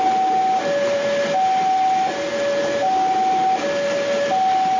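Two-tone level-crossing alarm sounding a steady high-low chime, each note held just under a second. Under it runs a continuous hiss of heavy rain and the passing KRL electric commuter train.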